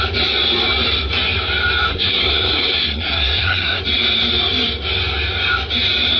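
A man breathing forcefully in and out in a steady rhythm, about one hissing breath a second, as a yoga breathing exercise.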